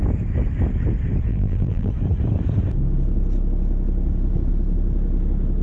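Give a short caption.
A fishing boat's engine running, with wind buffeting the microphone and sea noise around the hull.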